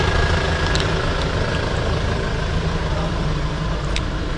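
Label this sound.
vehicle engine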